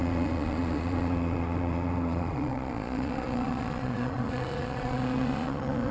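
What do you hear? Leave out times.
Heavy truck's diesel engine running steadily, with a constant drone.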